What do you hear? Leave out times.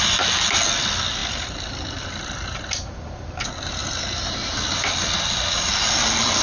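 Märklin Z-scale ES64 model electric locomotive running on its track: a steady whir of the tiny motor and wheels that swells and dips in level.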